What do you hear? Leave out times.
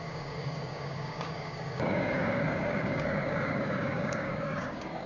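Propane gas torch roaring as it fires a tandoor, the steady roar cutting in and out at edits.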